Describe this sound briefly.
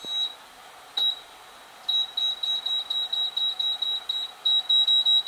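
Multicooker's control panel beeping at each button press while the cooking time is set: short, high single beeps.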